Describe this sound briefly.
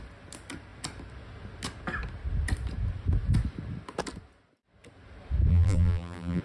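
Purple glitter slime being kneaded and squeezed by hand on a tabletop, giving scattered small clicks and pops, with a few dull thumps from handling.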